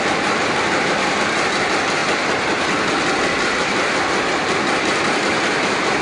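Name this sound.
crowd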